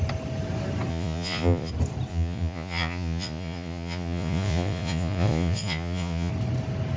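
Wrench clicking against a power steering hose fitting as the hose is tightened on: about eight sharp metal clicks spread out, over a steady low rumble.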